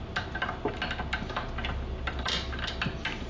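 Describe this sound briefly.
Scattered sharp metal clicks and clinks as a wood lathe's chuck is worked with a chuck key and the bowl is taken off and remounted, over a steady low hum.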